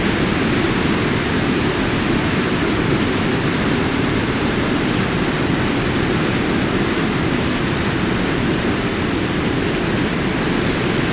Island Štvanice, Praha, Česko - Water rolling over the Weir on the Vltava river
Water rolling continuously over the weir on the Vltava river by the hydroelectric power plant on the tip of the Štvanice island. Recorded on Zoom H5 with the SSH6 shotgun mic.